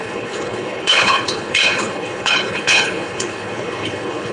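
Kitchenware clatter as fried tilapia pieces are tipped from a plate into a metal pot of curry and turned with a wooden spoon: about five short knocks and scrapes in quick succession, over a steady low hiss.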